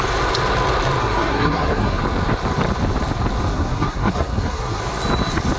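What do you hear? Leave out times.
Wind buffeting the microphone of a camera on a moving bicycle: a steady, loud rumble at riding speed.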